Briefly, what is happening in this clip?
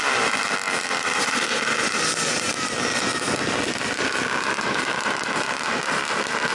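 Racing quad (ATV) engines revving in short throttle blips at a drag-race start line.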